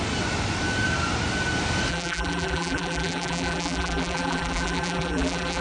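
Rushing water of a fast river running over rapids, a steady even wash. A faint steady high whistle-like tone sounds over it and fades out near the end, and there is a single click about two seconds in.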